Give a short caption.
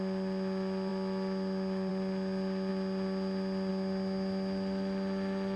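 The FPV glider's onboard electric motor and propeller, heard from the plane itself.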